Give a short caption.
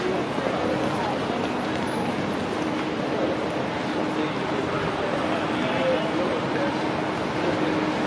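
Busy city street ambience: many passers-by talking and walking, over a steady hum of traffic.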